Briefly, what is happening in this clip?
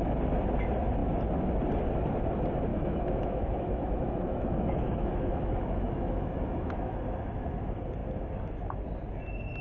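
London Underground 1973 stock train running past on the Piccadilly line.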